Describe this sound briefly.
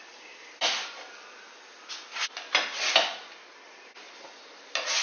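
A flat spatula scraping across a non-stick tawa as it slides under stuffed crepes and lifts them off one by one: a string of short scrapes and knocks at irregular intervals.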